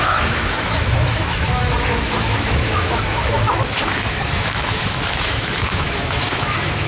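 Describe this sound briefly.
Chickens clucking in the background of an outdoor ambience.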